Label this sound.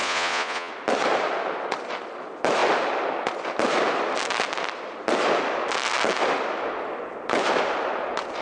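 firework cake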